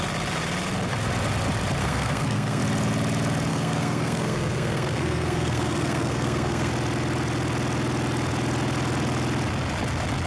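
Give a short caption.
Continental R-670 seven-cylinder radial engine running.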